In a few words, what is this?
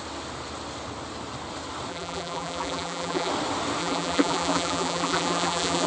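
ocean waves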